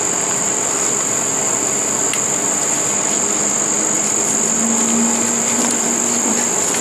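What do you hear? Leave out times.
Steady, high-pitched chirring of crickets, with a few faint ticks and rustles from gloved hands digging through potting soil in a plastic container.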